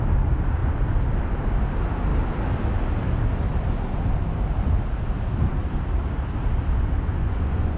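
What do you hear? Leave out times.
Car driving on a wet road: steady tyre hiss over a low rumble.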